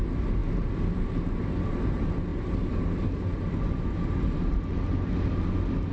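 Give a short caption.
Steady drone of a truck's engine and tyre noise heard from inside the cab while it cruises at highway speed, with a faint steady whine running through it.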